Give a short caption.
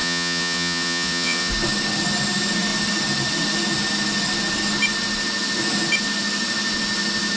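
Steady electric whine and hum from the powered-up RC model.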